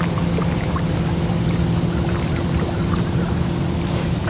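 Steady outdoor ambience: a low wind rumble on the microphone, a faint steady low hum, and a continuous high-pitched insect drone, with a few faint ticks.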